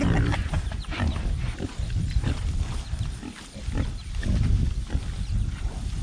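A herd of pigs, sows and young piglets, grunting, with short high squeals, as they jostle for tossed apples.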